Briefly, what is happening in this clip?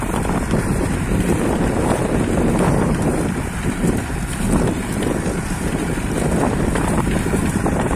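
Mahindra Arjun 555 DI tractor's diesel engine running steadily under load, driving a Shaktimaan rotavator through the soil.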